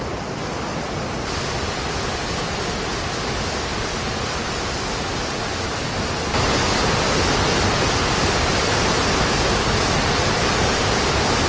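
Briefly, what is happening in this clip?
Steady rush of a small waterfall and rapids pouring over rocks into a pool.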